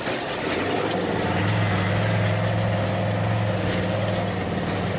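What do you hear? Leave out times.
An old grain truck's engine running steadily as the truck drives, heard from inside the cab.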